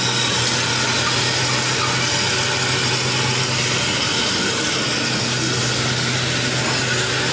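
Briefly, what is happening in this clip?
Pickup truck engine running steadily as it drives through shallow muddy water, with a constant hiss of noise over the hum.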